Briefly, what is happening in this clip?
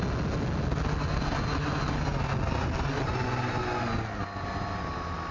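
Small quadcopter drone's motors and propellers buzzing at close range as it flies low and settles into the grass.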